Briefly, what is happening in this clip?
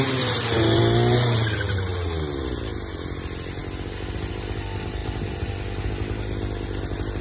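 Partner brushcutter's small two-stroke engine cutting long grass.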